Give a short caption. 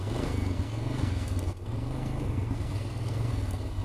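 Quad (ATV) engine running at low speed while riding, its pitch wavering slightly with the throttle.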